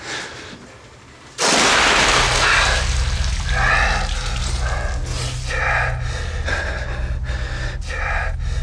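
A sudden splash of water about one and a half seconds in, then a man's repeated sharp gasps and heavy breaths, about one a second, over a low steady drone.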